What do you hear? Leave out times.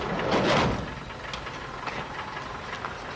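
Van engine idling with a steady rumble.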